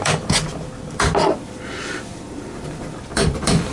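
Rotary input selector switch of a NAD 3130 amplifier clicking through its detents as the knob is turned, in three short runs of two or three sharp clicks. The knob now grips its spindle again, the closed-up split in the splined spindle having been opened back up.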